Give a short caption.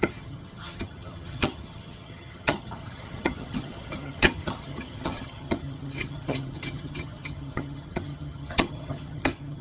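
Fish-market clatter: irregular sharp knocks and clicks, well over a dozen, over a steady low rumble.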